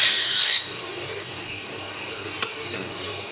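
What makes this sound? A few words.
power saw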